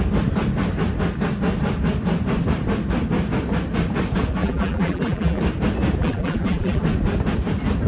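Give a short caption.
Steam-hauled train running along the line, heard from a carriage window: steady wheel-on-rail clatter and rolling noise.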